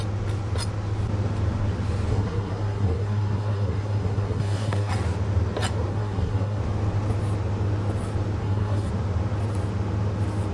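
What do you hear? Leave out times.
Chef's knife slicing braised pig's trotters on a wooden cutting board.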